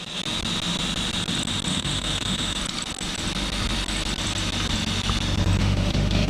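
Cordless drill running steadily for several seconds, driving a screw through trim into the corrugated steel wall of a grain bin. It has a steady high whine that drops slightly near the end.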